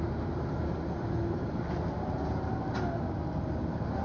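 Steady low engine rumble with a faint whine that shifts in pitch, and a single sharp click about three seconds in.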